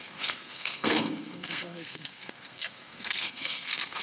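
Spades and a shovel digging into soil: several separate scraping strokes as the blades cut and lift earth.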